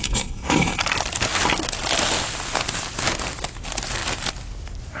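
Newspaper wrapping around a bunch of flowers crinkling and rustling as it is handled. It starts with one sharp crackle and dies away after about four and a half seconds.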